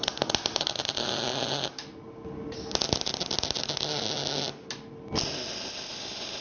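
MIG welding arc crackling and hissing on square steel tubing, in three short runs of about two seconds each with brief pauses between them.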